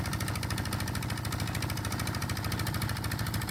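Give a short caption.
A wooden fishing boat's inboard engine running steadily while under way, a low even thrum with no change in speed.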